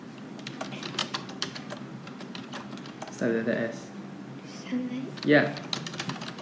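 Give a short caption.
Typing on an iPad: quick, irregular taps as a sentence is typed out letter by letter.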